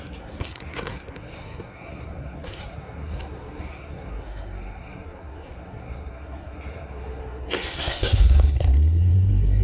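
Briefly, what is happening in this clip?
Volvo 940 Turbo's four-cylinder engine heard at the tailpipe of its 3-inch turbo-back exhaust.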